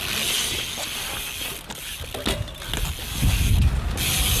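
BMX bike rolling on smooth concrete, its tyres making a low rumble that grows louder near the end as the bike passes close by, with one sharp knock about two and a half seconds in.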